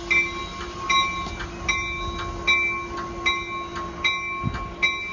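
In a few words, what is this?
train bell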